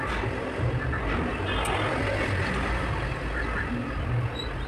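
Background road traffic: a low steady rumble with a vehicle going past, swelling about two seconds in and fading again.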